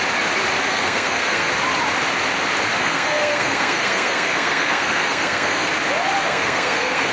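Heavy rain pouring down steadily. Faint, brief children's voices rise over it about one and a half seconds in and again near the end.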